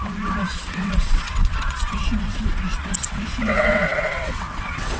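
Sheep bleating: a run of short, low calls, then a longer, higher-pitched bleat about three and a half seconds in.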